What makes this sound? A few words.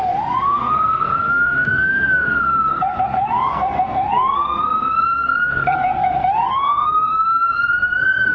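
ambulance siren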